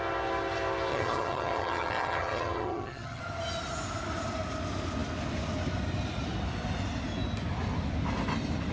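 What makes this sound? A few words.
freight train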